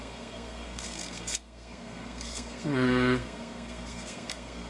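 A man's short, held wordless hum at a steady pitch about three seconds in, over a steady low background hum.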